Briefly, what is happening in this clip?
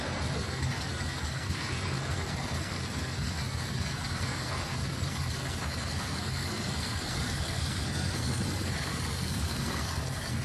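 Wild mouse roller coaster car being hauled up the lift hill by its chain: the lift chain clatters steadily beneath the car over a constant low hum from the lift drive.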